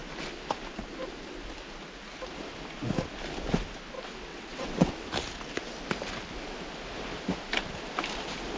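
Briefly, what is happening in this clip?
Footsteps on forest-floor leaf litter and twigs, an irregular run of soft crackles with a few sharper clicks.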